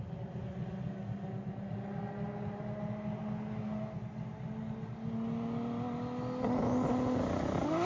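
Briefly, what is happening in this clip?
Toyota Supra engine and exhaust running at a light, steady throttle while the car drives by, the note wavering slightly.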